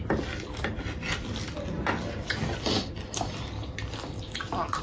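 People eating chatpate, a crunchy spicy puffed-rice snack: scattered short clicks and scrapes of spoons on plates and mouth noises of chewing.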